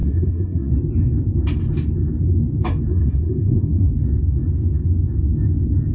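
Passenger train running along the track: a steady low rumble, with three short sharp clicks near the middle.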